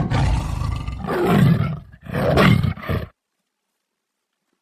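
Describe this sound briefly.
Tiger roaring in two bouts, each made of several surges.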